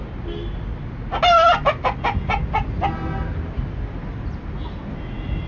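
A domestic fowl calling: one loud wavering call followed by about six short clucks that trail off.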